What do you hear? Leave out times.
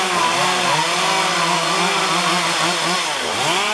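Chainsaw running at high revs.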